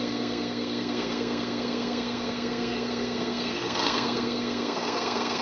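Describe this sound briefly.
Industrial sewing machine with its motor humming steadily while fabric is guided under the presser foot.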